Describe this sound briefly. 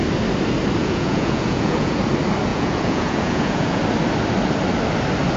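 Creek whitewater rushing steadily through a narrow channel between smooth boulders, a constant even rush of water.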